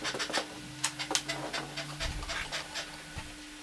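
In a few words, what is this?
fence hardware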